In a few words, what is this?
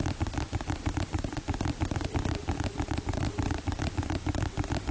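tapping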